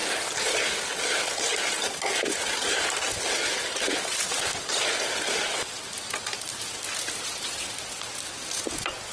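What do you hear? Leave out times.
Diving beetles stir-frying in a metal wok, a spatula repeatedly scraping and turning them through the sizzling oil.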